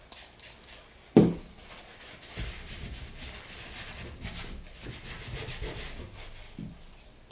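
Paper towel rubbing and dabbing over wet acrylic paint on paper, lifting the glaze to lighten areas: a soft, uneven scrubbing. One brief louder bump about one and a half seconds in.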